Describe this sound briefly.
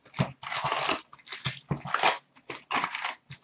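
Plastic shrink wrap and foil card-pack wrappers crinkling and tearing in irregular rustling spurts, as a hobby box of Upper Deck hockey cards is unwrapped and its packs are handled and torn open.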